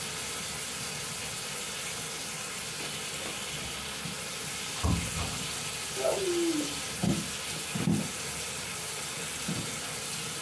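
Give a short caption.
Bathtub filling from the tap: a steady rush of running water. A toddler's short babbling calls sound over it several times.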